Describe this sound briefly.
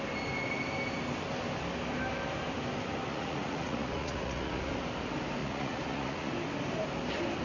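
Steady background noise of a metro station.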